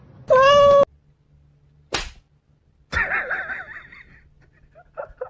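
Cats meowing: one clear, steady meow about half a second in that cuts off abruptly, a sharp knock a moment later, then a rougher, wavering call and a quick run of short, faint calls near the end.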